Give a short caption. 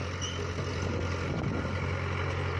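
Heavy diesel engine running steadily at low speed.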